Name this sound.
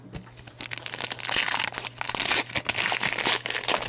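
card wrapper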